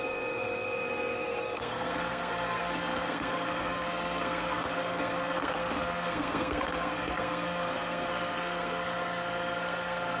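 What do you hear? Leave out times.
Electric hand mixer running steadily with a constant motor whine as its beaters whip a thick cream cheese glaze in a plastic tub.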